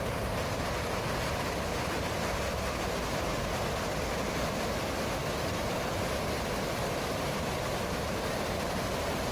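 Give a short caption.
Stream water rushing and splashing over a low stepping-stone crossing, a steady loud rush with no let-up.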